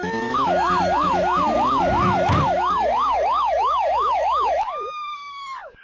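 A siren in a fast yelp, its pitch sweeping up and down about two and a half times a second. About four and a half seconds in it breaks off into a held note and a few separate slides up and down.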